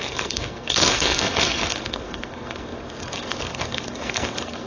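Plastic zip-top freezer bag crinkling as it is handled and opened, with a sharp crackle about a second in, a smaller one soon after, then quieter rustling.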